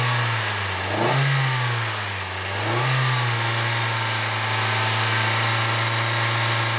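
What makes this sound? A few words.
car engine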